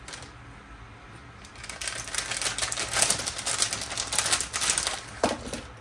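Rapid clicking and rattling of small hard-plastic toy parts being handled, with some crinkling of packaging. It starts about two seconds in.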